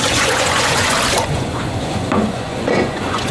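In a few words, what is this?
liquid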